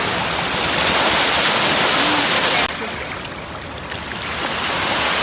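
Sea waves and wind rushing, a noise that swells over about three seconds, drops abruptly, then builds again.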